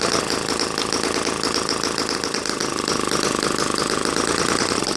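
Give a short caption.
Eachine ET5 miniature water-cooled four-stroke gasoline engine running just after being started, a fast even popping beat.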